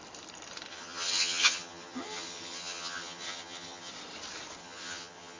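Close-up eating sounds: chewing and a foil wrapper crinkling in the hands. There is a burst of crinkling with a sharp click about a second in, then a brief hummed "mm".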